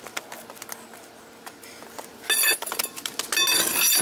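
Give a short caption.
Steel cheater pipe and breaker bar clanking on the lug-nut socket as they are handled at a truck wheel.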